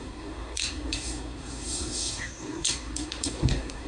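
A few short, sharp clicks and light handling noise from hands working hair into rollers and clips: two clicks about a second in, a quick cluster near the end, and a soft thump just before the end.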